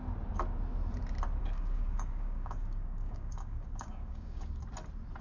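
Scattered small metallic clicks and taps of a hand tool working the intake manifold bolts loose on a V8 engine, over a low steady hum.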